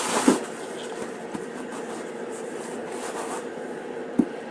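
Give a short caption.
Drawstring cord sliding through the D-rings of a nylon mukluk and the fabric rustling as hands tighten the laces.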